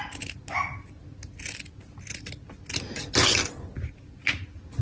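Scissors snipping fuzzelle fleece in a few short cuts, the loudest about three and a half seconds in, followed by a sharp click.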